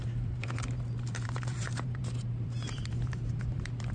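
Small paper wrapper of a toy blind packet crinkling and being torn open in the hands: a scattering of short crackles and clicks, over a steady low hum.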